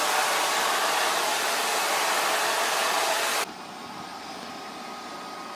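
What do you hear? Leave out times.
A vacuum cleaner runs with a steady, loud suction noise.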